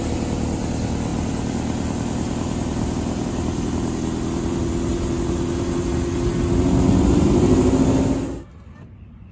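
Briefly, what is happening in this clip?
Toyota MR2's turbocharged 3S-GTE four-cylinder engine running steadily.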